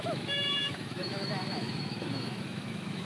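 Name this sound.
vehicle horn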